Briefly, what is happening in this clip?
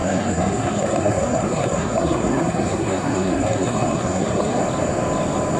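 Steel wheels of a long, empty ethanol tank train's last cars rolling and clattering over the rails as the train moves away, the noise easing off slowly.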